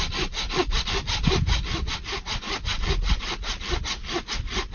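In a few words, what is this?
hand saw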